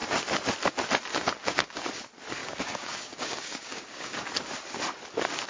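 Clothes being washed by hand in water: a dense, irregular run of splashes, sloshes and crackly rubbing of wet fabric, with a short lull about two seconds in.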